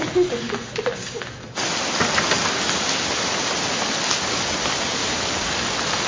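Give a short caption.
Steady rain falling, with scattered small drop ticks.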